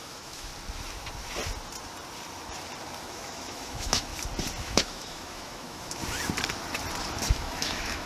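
Handling noise from a downed firefighter's turnout gear and rescue webbing being rigged into a harness on pavement: scattered light knocks and clicks with rustling, more of them in the second half.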